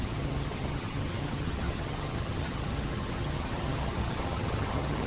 Terschelling, Oosterend - Terschelling, Oosterend opname 2
Its very quiet!